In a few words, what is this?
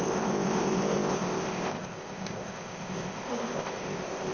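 honey bees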